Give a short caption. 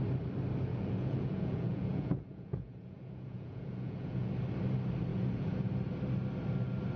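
Cabin noise of a McDonnell Douglas MD-88 at takeoff power, its rear-mounted Pratt & Whitney JT8D turbofans running through the takeoff roll, liftoff and initial climb: a loud, steady rumble with a constant hum.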